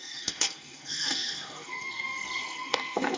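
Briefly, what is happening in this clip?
Small parts being handled and set down on a wooden tabletop: several light knocks and clicks.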